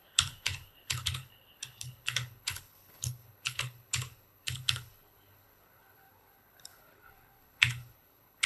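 Computer keyboard typing: a quick, irregular run of keystrokes for about five seconds, a pause, then a few single key presses near the end.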